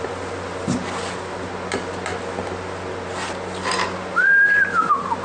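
A few sharp clicks and taps as the lid of a metal gallon paint can is worked off, then a high whistled tone that holds, dips and settles a little lower for about a second near the end.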